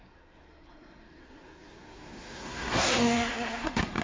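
Race car on a hill-climb road approaching and passing close by about three seconds in, its engine note dropping in pitch as it goes past, followed by a rapid string of sharp exhaust pops and bangs.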